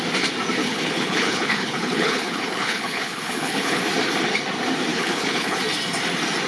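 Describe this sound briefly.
A train passing close by on the line.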